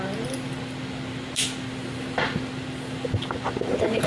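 Hard plastic Lego Bionicle pieces clicking as they are handled and fitted together: a sharp click about one and a half seconds in, another just under a second later, then a run of small clicks near the end.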